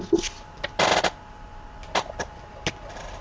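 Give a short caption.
Pink handheld glue tape runner being run along the edge of a sheet of paper: short rasps and a series of separate clicks, along with paper being handled and pressed down.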